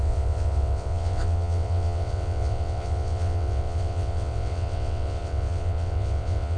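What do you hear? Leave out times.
Double-stack intermodal freight train rolling past with a steady low rumble of wheels on rail.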